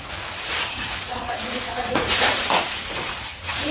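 A woman's voice speaking softly and indistinctly, with a single sharp click a little under three seconds in.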